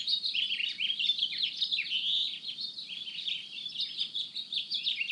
SMIP RANCH, D.R.A.P., San Mateo County, CA, USA - Waking with the Birds
Early morning bird activity between row of pines and the artist's barn.
9 June 2014, 05:00